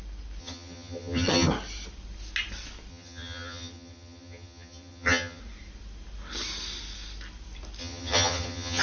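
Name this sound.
plastic packaging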